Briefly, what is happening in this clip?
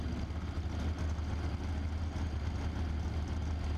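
Off-road race truck's engine running at a loud, steady idle.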